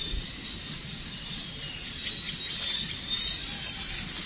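Steady, high-pitched chorus of insects in the forest, with faint rustling and scraping of dry leaf litter as a knife cuts mushrooms free from the ground.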